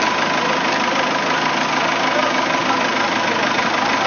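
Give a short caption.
Fiat 550 tractor's diesel engine idling steadily.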